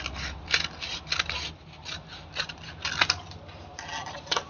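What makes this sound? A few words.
scissors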